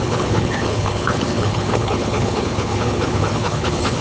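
Cairn Terrier mother dog panting quietly while in labor, over a steady low hum.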